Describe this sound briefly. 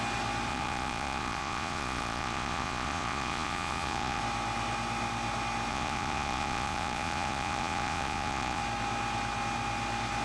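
Air-conditioning condensing unit running steadily, a constant mechanical hum with a steady high whine over it.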